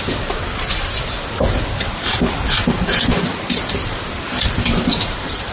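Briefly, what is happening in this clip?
Rough Rider pocket knife blade cutting small notches into a pine carving.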